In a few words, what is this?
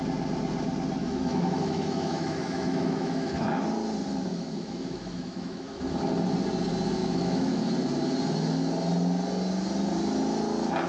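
truck engine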